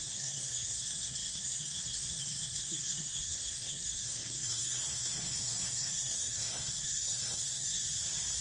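Steady high-pitched insect chorus droning without a break, with a low rumble underneath.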